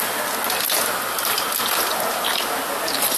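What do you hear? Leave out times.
German Shepherd chewing grapes taken from a hand: irregular short smacks and clicks of its jaws and mouth.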